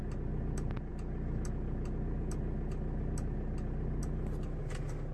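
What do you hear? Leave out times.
Car engine idling, heard from inside the cabin as a steady low hum, with light ticks at a regular pace.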